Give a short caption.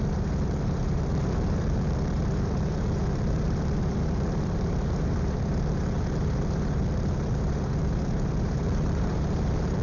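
Yak-52's nine-cylinder M-14P radial engine and propeller heard from inside the cockpit in flight: a loud, steady drone that holds one pitch throughout.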